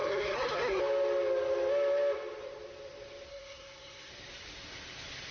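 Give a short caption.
Steam locomotive No. 113's multi-chime steam whistle sounding a chord.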